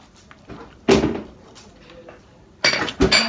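Metal cutlery clinking against a plate: one sharp clink about a second in, then a short clatter of several knocks near the end.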